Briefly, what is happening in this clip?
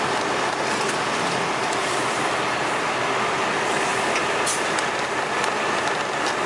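Tractor-trailer's diesel engine running steadily at low speed with the even rumble and hiss of the cab, heard from inside the cab as the truck creeps into a tight turn onto a truck scale.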